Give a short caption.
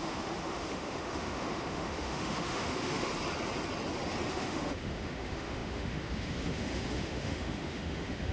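Ocean surf breaking on the shore.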